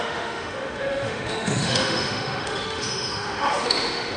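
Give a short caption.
A basketball bouncing on a hardwood gym floor during play.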